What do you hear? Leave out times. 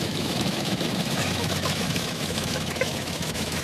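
Automatic car wash heard from inside the car.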